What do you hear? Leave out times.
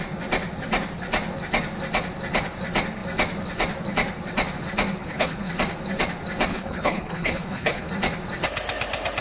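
Honda PCX 125's starter turning the engine over with the spark plug out, held grounded on the ignition coil lead for a spark test. The engine does not fire.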